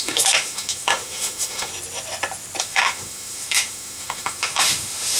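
A handful of faint clicks and taps from hands handling a machined-aluminium pan/tilt motion-control head and its snap-in motor, the loudest about two and a half seconds in.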